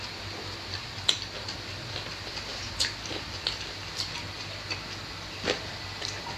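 Close-miked eating by hand: scattered sharp clicks and smacks of chewing mouths and fingers picking at rice and fried food, over a steady low hum.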